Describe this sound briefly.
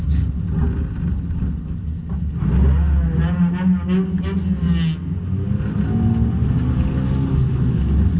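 Dodge Neon race car's four-cylinder engine running hard at speed, heard from on board with road and wind noise.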